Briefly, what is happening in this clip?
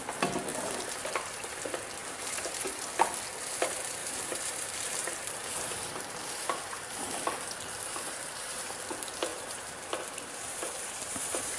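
Hot oil sizzling steadily around a pizza fritta in a frying pan, faint, with scattered small pops and clicks as the pizza is worked with a slotted spoon.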